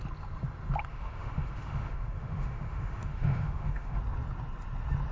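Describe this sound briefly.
Shallow seawater sloshing and wind on a camera held at the waterline, a steady low rumble, with faint voices of people in the background.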